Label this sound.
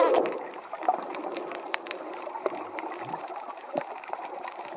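underwater water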